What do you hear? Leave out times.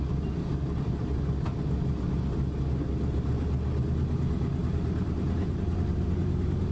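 The twin Wright R-2600 radial engines of a B-25 Mitchell bomber running steadily, heard from inside the cockpit as a loud, deep, unbroken drone.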